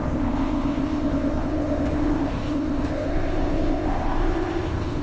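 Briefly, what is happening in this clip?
Turbocharged BMW S54 straight-six of an E46 M3 race car running hard. The engine note dips briefly, climbs slowly through a long pull.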